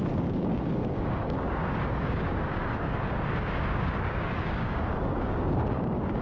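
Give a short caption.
Freefall wind rushing past a skydiving camera's microphone: a loud, steady buffeting roar, heaviest in the low end.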